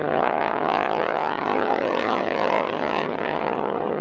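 Radial engines of two Boeing Stearman biplanes running steadily as the pair flies past together. The pitch drifts slightly up and down as they move.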